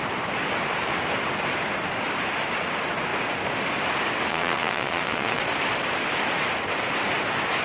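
Loud, steady rush of wind on the microphone from a vehicle travelling at highway speed, with road noise underneath.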